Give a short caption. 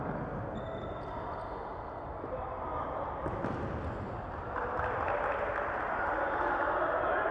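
Futsal being played in a large indoor hall: a few dull thuds of the ball being kicked and bouncing on the wooden court, over players calling out.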